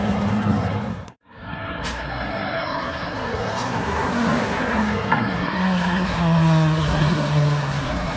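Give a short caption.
Articulated lorries passing on a wet street. A steady engine drone with tyre hiss is heard.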